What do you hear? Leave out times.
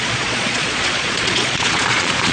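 A foil snack packet of dry instant noodles being handled.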